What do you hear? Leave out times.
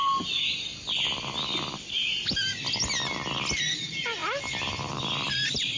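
A chorus of small birds chirping and twittering.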